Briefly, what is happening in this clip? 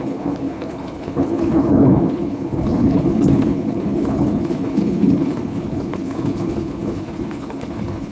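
Steady rain falling.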